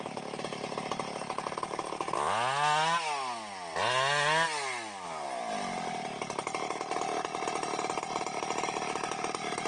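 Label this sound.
chainsaw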